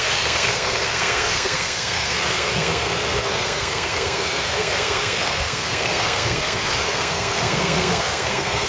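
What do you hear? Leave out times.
Steady, loud rushing noise of wind and sea over the deck of a ship running at full ahead.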